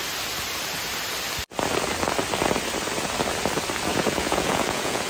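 An even hiss, then after a cut about a second in, rain pattering on a tarp overhead, with many separate drops hitting it.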